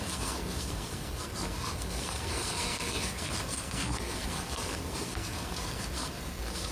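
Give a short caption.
Cloth rag rubbing metal polish over an aluminum cylinder head by hand: a faint, steady scratchy scrubbing.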